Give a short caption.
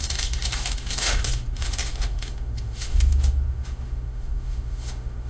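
Foil Pokémon booster pack wrapper crinkling and tearing open, with the cards sliding out and being handled.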